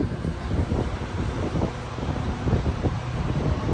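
Wind buffeting the microphone: an uneven low rumble that swells and dips.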